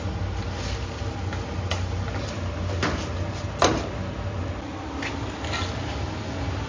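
Kitchen work sounds: scattered clinks and knocks of dishes and utensils over a steady low hum, the loudest a sharp clink about three and a half seconds in.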